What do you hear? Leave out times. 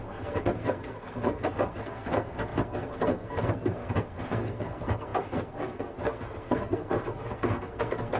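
Hoover H-wash 300 Plus washing machine tumbling wet laundry in its drum during the wash: a rapid, uneven run of thuds and knocks as the clothes drop and hit the drum, over a faint motor hum.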